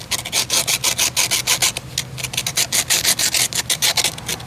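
Plastic dent-puller glue tab rubbed by hand on a sanding disc: a quick run of short rasping strokes with a brief pause a little past the middle. The smooth plastic face is being scuffed so the hot glue will grip it.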